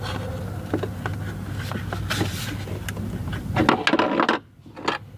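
Plastic golf cart dash panel and its wire connectors clicking and knocking as it is handled, with a cluster of louder knocks and clicks about three and a half seconds in. A low steady hum runs underneath.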